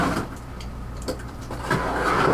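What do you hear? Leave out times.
Cardboard case being cut and opened by hand.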